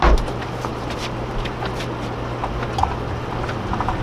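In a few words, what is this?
plastic bucket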